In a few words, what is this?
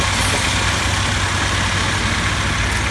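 dump truck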